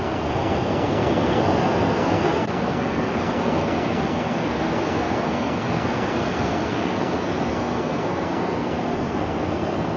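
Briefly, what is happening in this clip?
Ocean surf washing up the beach.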